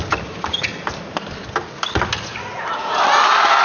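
Table tennis rally: the ball clicking sharply off rackets and table in quick succession. About three seconds in, as the point ends, loud crowd applause rises.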